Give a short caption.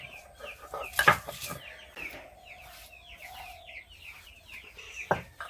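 Domestic chickens clucking and chirping: a quick, continuous run of short falling chirps.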